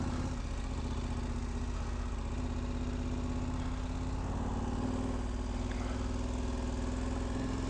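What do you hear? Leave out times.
KTM 1290 Super Adventure R's V-twin engine running steadily as the motorcycle is ridden slowly along a dirt trail.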